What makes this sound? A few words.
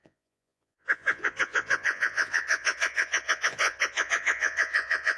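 chukar partridge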